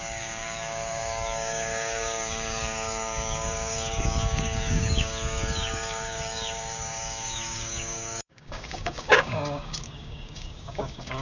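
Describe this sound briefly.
A steady machine hum made of many even tones.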